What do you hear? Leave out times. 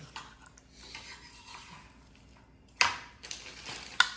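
Kitchen knife cutting an onion on a plastic cutting board: a few light taps.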